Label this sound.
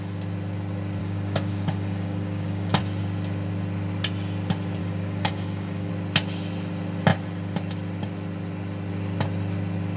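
microwave popcorn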